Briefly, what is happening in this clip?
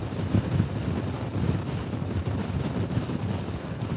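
Steady rush of wind on the microphone and road noise from a Honda Forza scooter being ridden at speed, with no change in pace.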